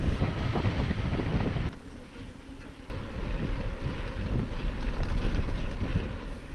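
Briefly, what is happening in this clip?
Wind buffeting the microphone of a GoPro action camera on a moving mountain bike, over the rumble of tyres on the road and scattered clicks and rattles from the bike.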